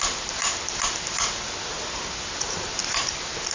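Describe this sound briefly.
Metal vegetable peeler scraping the skin off a russet potato in quick strokes, each one a short sharp scrape or click.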